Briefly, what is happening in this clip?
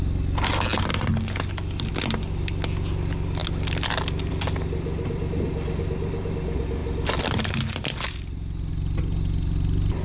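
A car's engine running low and steady while its tyre slowly rolls over objects and crushes them, with clusters of sharp cracking and crunching.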